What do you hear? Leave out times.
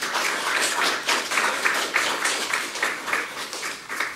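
Audience applauding.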